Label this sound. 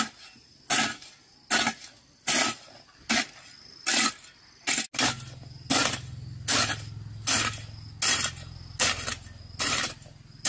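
striking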